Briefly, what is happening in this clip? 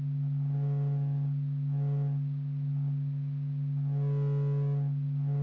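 NASA's sonified recording of the Sun's surface oscillations.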